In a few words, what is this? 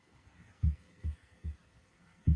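knocks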